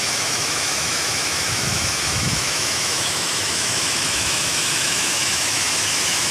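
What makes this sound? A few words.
rushing water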